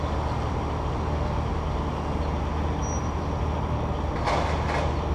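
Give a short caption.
Cable car waiting at a wet street intersection: a steady low hum and rumble, typical of the haul cable running in the slot under the street, with a few sharp clicks and knocks from the car.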